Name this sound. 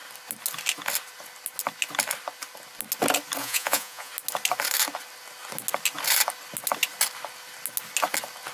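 wire cutters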